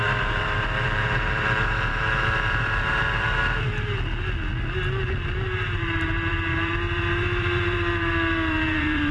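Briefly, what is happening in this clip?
Racing superbike engine heard from an onboard camera at speed.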